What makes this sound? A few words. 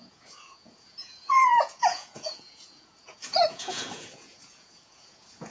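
puppy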